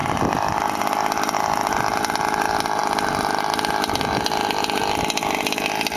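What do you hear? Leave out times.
Small two-stroke petrol engine of a 1/5-scale HPI Baja RC buggy running as the buggy is driven, its pitch rising and falling with the throttle. The engine is being broken in.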